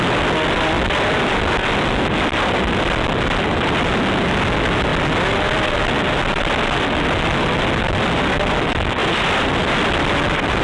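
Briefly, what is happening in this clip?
Snowmobile engine running steadily under way, mixed with wind noise on the microphone; loud.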